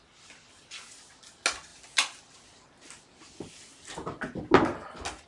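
Handling noise: a few single sharp clicks in the first seconds, then a cluster of knocks and rustling about four to five seconds in, the loudest of them near the end.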